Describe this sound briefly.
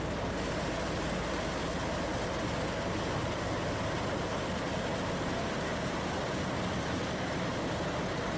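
Belt-driven threshing machine running steadily under load: an even, unbroken loud clatter and rush from its belts, pulleys, shakers and straw blower as wheat is fed through.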